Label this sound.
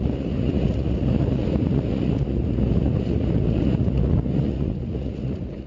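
wind noise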